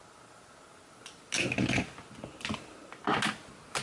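Makeup brushes and products clicking and clattering as they are put down and picked up: a few short bursts of clicks, starting about one and a half seconds in.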